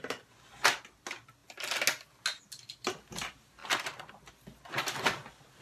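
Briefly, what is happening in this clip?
Rummaging through makeup on a vanity: plastic cases and containers clattering and knocking in an irregular string of sharp clicks, with rustling between.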